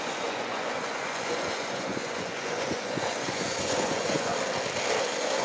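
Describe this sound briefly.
Steady street traffic noise: vehicles running along a town road.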